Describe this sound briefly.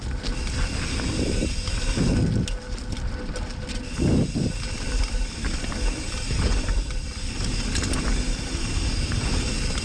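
Wind rushing over a GoPro's microphone and knobby tyres rolling over a dirt trail as a Cannondale hardtail mountain bike is ridden fast, with constant rattle and knocks from the bike over the bumps.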